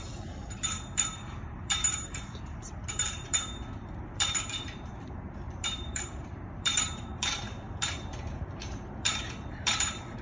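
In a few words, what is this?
metal clink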